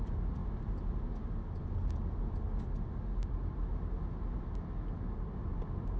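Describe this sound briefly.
Steady low road rumble of a car cruising at speed on a dual carriageway, tyre and engine noise heard from inside the car, with a few faint ticks scattered through it.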